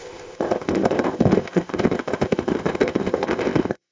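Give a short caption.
A string of separate food-preparation sounds in short cuts, with brief silences between them, mostly hissing, pouring-type noise.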